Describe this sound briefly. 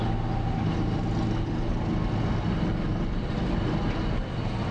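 Motor vehicle running at a steady pace, a continuous low engine hum with road noise.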